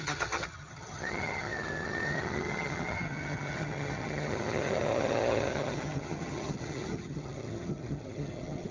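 A Honda CR-V's engine is cranked by the starter for about a second and catches. It then runs and pulls away over gravel, with a whine that rises and then holds steady. The engine note grows louder midway as the SUV drives up and past.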